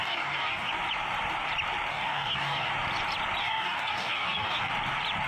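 Newly hatched bald eaglet peeping: short, high-pitched peeps, roughly three a second and uneven in spacing, over a steady hiss.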